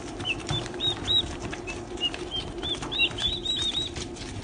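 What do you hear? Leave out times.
Turkey poults peeping: a steady stream of short, high calls, often in quick runs, mixed with sharp ticks and rustling as they peck at flying ants on newspaper.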